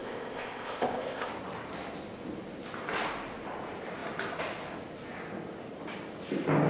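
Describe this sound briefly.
Pages of a book being turned and small knocks on a wooden lectern, picked up close by its microphone.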